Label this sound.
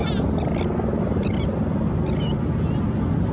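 birds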